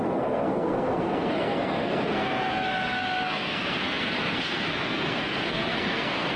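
Steady, loud industrial din, an even roar of workshop machinery, with a brief whistle-like tone about two and a half seconds in.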